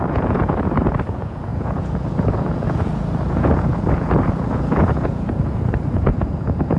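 Wind buffeting the microphone of a motorcycle riding along a road, in uneven gusts over the running engine.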